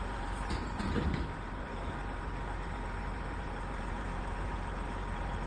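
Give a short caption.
Heavy-duty wrecker tow trucks' diesel engines running steadily.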